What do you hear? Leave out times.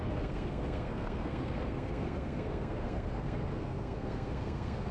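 Steady rush of road and wind noise from a moving vehicle, with wind buffeting the microphone.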